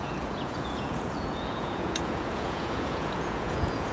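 Steady low outdoor background noise with faint bird calls, and a single sharp click about two seconds in.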